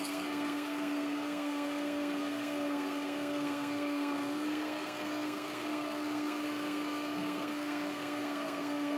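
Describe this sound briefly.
High-speed blender motor running steadily on a thick tofu mixture, its tamper pushed down through the lid to keep the mix moving.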